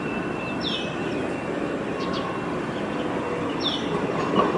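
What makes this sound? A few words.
bird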